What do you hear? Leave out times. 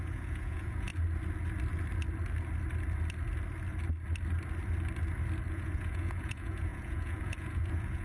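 Steady low rumble of road vibration and wind picked up by a seat-post-mounted GoPro Hero 2 on a moving bicycle, with scattered small clicks and knocks from bumps in the pavement.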